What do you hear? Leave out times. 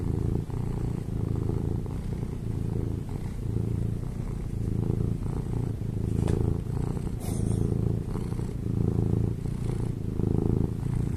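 A seal-point cat purring steadily at close range while it kneads a fleece blanket.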